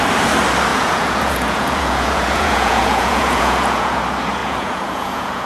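A road vehicle passing: steady tyre and engine noise that swells to a peak about halfway through and slowly fades toward the end.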